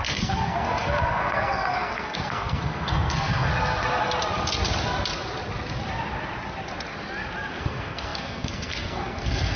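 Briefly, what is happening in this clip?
Kendo bout: bamboo shinai clacking and striking in several flurries, feet stamping on a wooden floor, and the fencers' shouted kiai.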